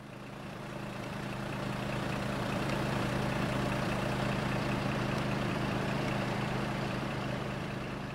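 Fire truck's diesel engine running steadily, a constant low drone that fades in at the start and out near the end.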